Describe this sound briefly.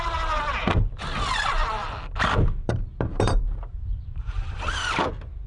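Cordless drill driving screws through metal door hinges into a wooden frame, in three short runs; the pitch of the first run falls as it goes. A few light clicks and knocks fall between the runs.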